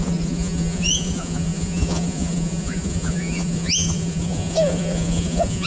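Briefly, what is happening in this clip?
Short, sharp chirps and calls from a mixed group of wild birds, scattered throughout.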